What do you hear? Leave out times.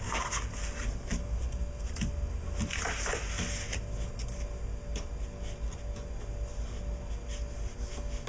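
Hands handling cardstock scrapbook pages and twine on a cutting mat: scattered paper rustles, scrapes and light taps.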